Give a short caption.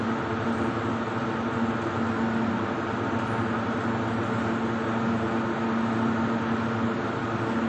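Steady machine hum: a constant low drone over an even hiss, unchanging throughout.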